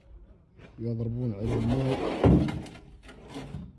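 A man's voice speaking for about a second and a half, followed about halfway through by one short, sharp knock.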